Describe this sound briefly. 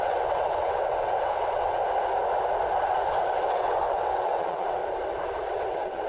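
Passenger train running at speed, heard from a coach window: a steady rush of wheels on rails and passing air, with the wind noise on the camera microphone reduced by processing.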